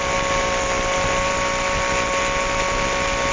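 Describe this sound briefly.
Kawasaki brush cutter's small two-stroke engine running at idle.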